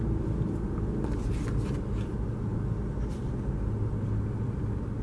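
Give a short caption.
Old glue-gunked scissors snipping through cardstock.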